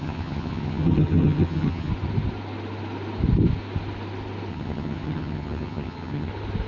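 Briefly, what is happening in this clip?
Steady mechanical room noise like a running fan, with a constant low hum, broken by a few dull low bumps.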